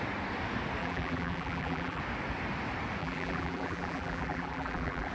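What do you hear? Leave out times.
Steady noise of dense motorway traffic.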